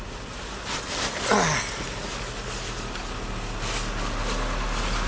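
A vehicle engine running steadily nearby, growing a little louder toward the end. A brief falling sound cuts across it about one and a half seconds in.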